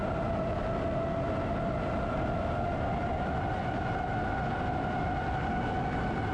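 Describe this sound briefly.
iFlight Nazgul Evoque F5X 5-inch FPV quadcopter's brushless motors and propellers whining at a steady pitch, heard from on board with a rush of air noise underneath.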